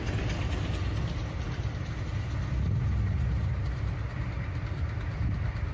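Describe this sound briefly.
Low, steady rumble of cars idling at a level crossing.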